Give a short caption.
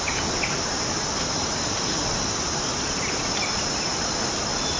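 Steady high-pitched insect chorus, cricket-like.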